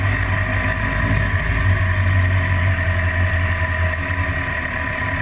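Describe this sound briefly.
BMW S1000RR inline-four sport bike running and riding, heard through a camera mounted on the bike: engine and wind noise.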